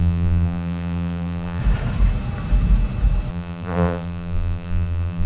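Steady low background rumble, with one short noisy sound about three and a half seconds in.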